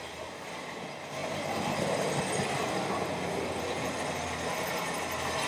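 Street traffic: a motor vehicle's engine and tyres running past on the road, growing louder about one and a half seconds in and staying steady.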